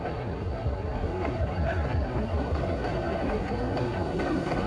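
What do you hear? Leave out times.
Passenger train approaching and crossing a bridge overhead.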